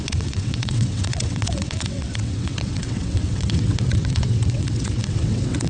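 Split firewood burning in an ammo-can rocket stove, crackling with irregular sharp pops over a low steady rumble.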